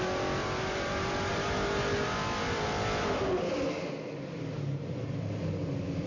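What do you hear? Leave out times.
Carbureted Ford 363 stroker small-block V8 on an engine dyno: idling.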